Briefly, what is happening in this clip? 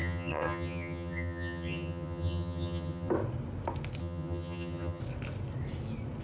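Wooden spoon knocking against the rim and side of a ceramic bowl while stirring a thick cream cheese mixture, with about six knocks, three of them sharp and loud. Birds chirp faintly in the background over a steady low hum.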